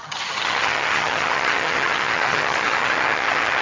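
Audience applauding: a round of clapping that builds over the first second, then holds steady.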